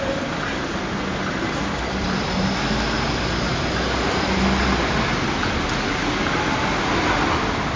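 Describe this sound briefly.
City street traffic.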